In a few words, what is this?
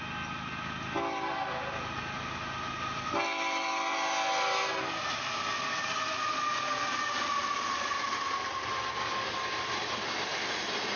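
freight train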